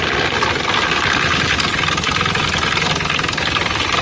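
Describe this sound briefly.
Wood chipper crushing sawmill waste, running steadily, while a belt conveyor feeds it offcuts and bark slabs. Occasional knocks and clatter come as wood pieces drop and are chipped.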